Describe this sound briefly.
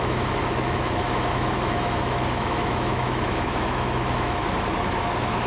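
Cessna 170A's six-cylinder Continental engine and propeller running steadily, heard inside the cabin with wind noise, on final approach to landing.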